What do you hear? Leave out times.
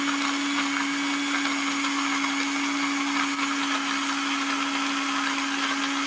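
Electric blender grinding roasted peanuts in two runs.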